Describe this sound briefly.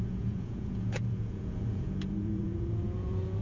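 A 2014 Kia Soul's four-cylinder engine running at low speed, heard from inside the cabin, with the revs rising a few times as it pulls away and rolls forward.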